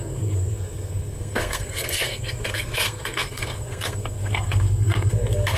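Thin metal tin box clinking and scraping as its contents are handled and its lid is fitted and shut: a scattered series of sharp metallic clicks, more of them near the end, over a steady low hum.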